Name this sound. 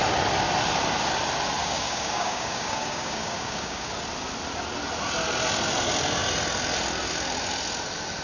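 traffic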